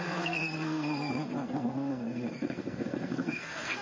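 Subaru Impreza rally car's engine note falling steadily as it brakes hard from speed, then breaking up into rough skidding and scrabbling as the car runs wide off the road onto the bank.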